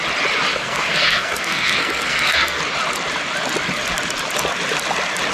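Baitcasting reel being wound slowly to work a surface lure, with faint light ticking over a steady outdoor hiss and a few faint high chirps in the first half.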